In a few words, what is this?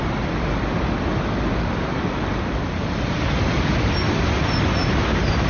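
river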